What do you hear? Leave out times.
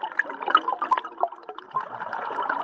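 Scuba diver breathing through a regulator underwater.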